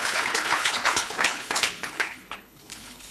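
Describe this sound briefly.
Audience applauding.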